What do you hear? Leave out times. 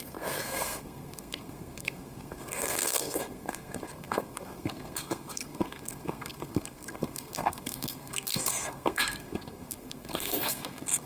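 Close-up eating sounds from a raw blue swimming crab salad: biting, crunching and chewing, with many sharp clicks and a few longer crunching bursts.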